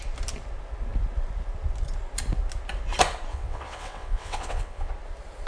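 Scattered light clicks and taps of a hand screwdriver turning screws into the plastic case of a misting booster pump, with a low rumble of handling.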